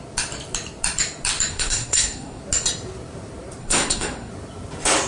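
Metal spoon knocking and scraping against a small glass bowl, a quick run of sharp clinks as mayonnaise is tapped out of it. A few more clinks follow, then two duller knocks and scrapes later on.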